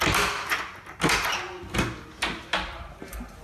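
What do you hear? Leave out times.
Interior door with a newly installed deadbolt being worked: a run of sharp clicks and knocks from the door, latch and bolt hardware.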